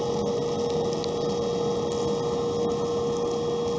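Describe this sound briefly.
Battery-driven fan of a Lotus Grill charcoal barbecue running, a steady one-note hum over a hiss of forced air, which keeps the charcoal glowing under the grate.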